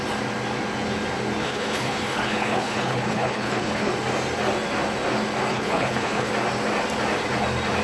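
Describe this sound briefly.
Colour office copier running a copy job.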